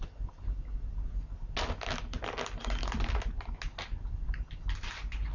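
Rustling and crinkling of a cross-stitch fabric piece and its papers being handled and folded, in irregular bursts with small clicks, starting about two seconds in and lasting until near the end.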